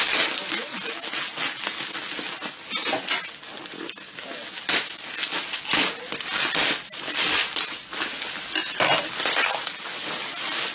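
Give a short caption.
Clear cellophane wrapping on a gift basket crinkling and crackling as hands pull and tear it open.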